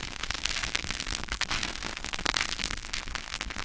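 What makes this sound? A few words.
sponge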